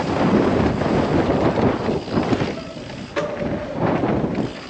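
Wind buffeting the camera microphone over the rumble and rattle of a Santa Cruz Bullit e-mountain bike's tyres and frame on a dirt singletrack. The noise is heaviest for the first three seconds, then eases, with a single sharp click.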